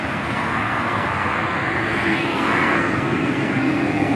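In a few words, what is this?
traffic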